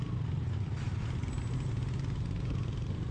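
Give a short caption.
Motorcycle engine running steadily while riding, heard close up from the bike's own camera, with road noise.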